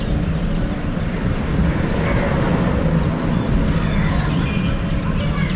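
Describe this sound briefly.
Steady, high-pitched chorus of cicadas and cricket-like insects, a white-noise-like chirping, over a low rumble.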